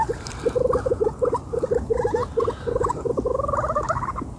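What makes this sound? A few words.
pheasant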